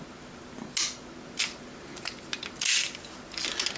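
Sharp clicks and snaps of metal airsoft pistol slide parts worked apart by hand, as the recoil spring and barrel assembly are eased out of an Airsoft Masterpiece 22LR slide. About half a dozen separate clicks, the loudest about a second in and again near three seconds, with a few small ticks close together near the end.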